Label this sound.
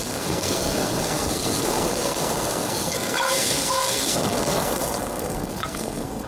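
frying pan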